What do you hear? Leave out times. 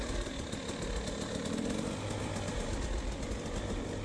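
KTM 300 two-stroke dirt bike engine running while riding along a dirt trail.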